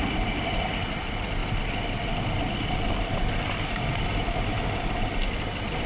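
Steady rumble and wind noise from a camera mounted on a moving kite buggy: its wheels rolling over sand and wind buffeting the microphone, even and unbroken.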